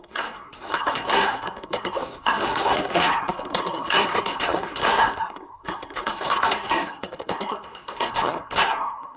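Crockery, glasses and cutlery on a serving cart rattling and clinking as the cart is rolled over stones, in uneven bursts with a few short breaks.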